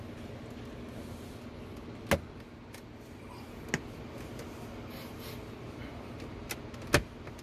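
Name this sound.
plastic trim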